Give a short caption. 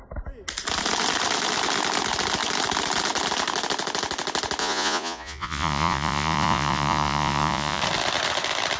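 Several machine guns firing tracer rounds at once: dense, continuous automatic gunfire in a few back-to-back stretches that change abruptly.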